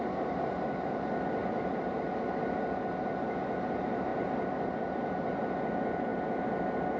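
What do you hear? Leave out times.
NSWGR 42 class diesel-electric locomotive, with its EMD V16 two-stroke engine, standing and idling. It makes a constant engine drone with a steady high whine over it.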